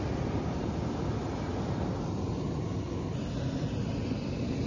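Hot air balloon's propane burner firing: a loud, steady rushing noise with no break.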